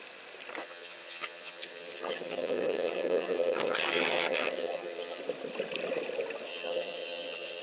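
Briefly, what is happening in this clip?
Scuba diver's breathing through a regulator underwater.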